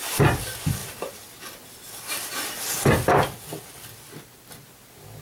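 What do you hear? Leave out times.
Small plywood pieces handled and set against each other on a table.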